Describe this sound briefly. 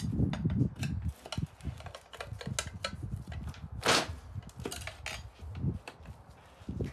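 Tire irons clinking and clanking against a dirt bike's rear wheel rim as the tire bead is levered off, in irregular sharp metal strikes.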